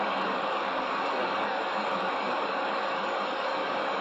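Loud, steady static hiss from a radio receiver tuned to 27.340 MHz AM (CB channel 34), with a faint steady whistle running through it.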